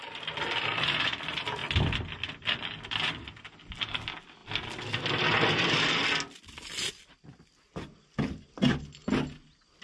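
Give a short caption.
Shovel scraping dirt off a trailer deck.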